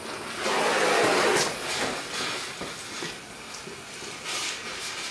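Fire: a sharp onset, then about a second of loud rushing noise like a flame flaring up. Quieter hissing and crackling follows, with a shorter rush near the end.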